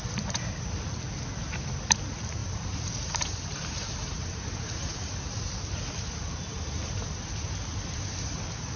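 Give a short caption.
Insects droning in one steady, unbroken high-pitched whine, over a low rumble, with a few sharp clicks scattered through.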